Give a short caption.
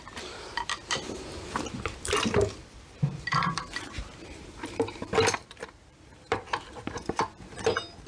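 Irregular metallic clinks and knocks of hand tools and loose parts against a Case 580SK backhoe's transaxle housing as it is taken apart, some strikes ringing briefly.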